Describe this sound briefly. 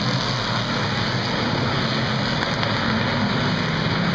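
A pack of short-track stock cars racing around an oval, their engines running hard together in a loud, continuous drone whose pitch wavers as the cars go through the turns.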